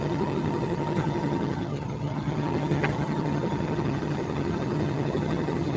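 Singer electric sewing machine running steadily, stitching through two layers of fabric and a thin elastic hair tie, with a single sharp click a little past halfway.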